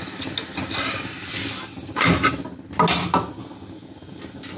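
Metal spatulas knocking against a tawa while a paratha is turned on it: two sharp clanks about a second apart, around the middle, with a few lighter taps. A steady hum from the kitchen exhaust fan runs underneath.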